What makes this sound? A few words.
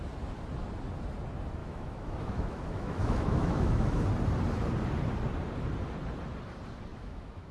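wind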